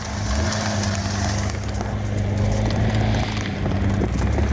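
Nissan Pathfinder SUV's engine running at steady revs under load while its wheels spin in deep snow, the vehicle bogged down.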